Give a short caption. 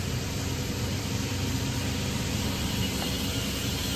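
A steady, low engine drone that runs on without a break.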